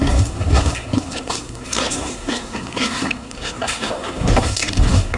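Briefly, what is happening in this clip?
Close-up eating sounds from people eating with their hands: chewing and wet mouth smacks, with a scatter of short sharp clicks.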